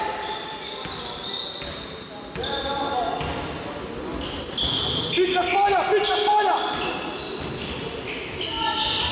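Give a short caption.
A basketball is dribbled and bounced on a hardwood court in a large, echoing hall, with players and coaches shouting.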